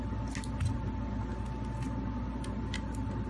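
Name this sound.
pry tool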